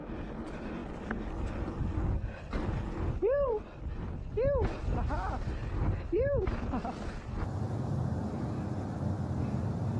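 A mountain biker whooping "woo" four times, about a second apart, each call rising and falling in pitch, over the steady rush of wind and tyres rolling on a dirt trail. The background noise changes abruptly about seven and a half seconds in.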